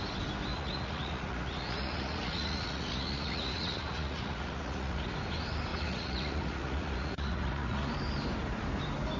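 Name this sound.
bird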